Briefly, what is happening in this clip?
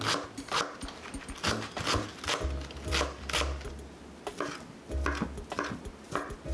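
Kitchen knife chopping a Korean leek into rounds on a wooden cutting board.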